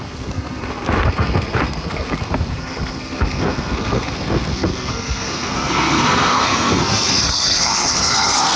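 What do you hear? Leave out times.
Jet noise from a Dassault Rafale's twin turbofan engines.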